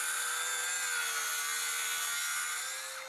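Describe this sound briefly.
Stanley FatMax circular saw cutting across a wooden rafter: the motor whine wavers and sags under load through several passes.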